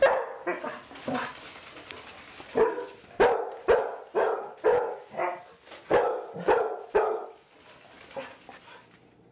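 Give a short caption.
Basset hounds barking at a robot toy dog.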